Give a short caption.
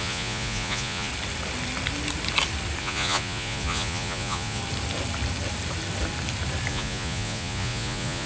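Pork and shrimp sizzling on a moo kratha grill pan over a charcoal stove.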